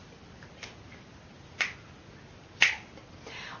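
Finger snaps, three of them evenly spaced about a second apart, keeping a slow beat.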